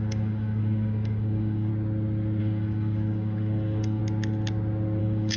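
Ratchet of a DMC AFM8 crimp tool clicking as its handles are squeezed to crimp a contact pin onto a wire: a few faint clicks, then four quick clicks about three and a half seconds in and a louder snap near the end. A steady low hum runs underneath.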